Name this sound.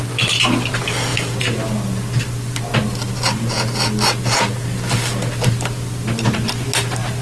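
box cutter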